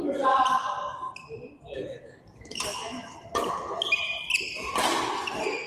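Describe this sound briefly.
Badminton rally in a large echoing sports hall: sharp racket strikes on the shuttlecock and thuds of footwork on the court, with people talking in the background.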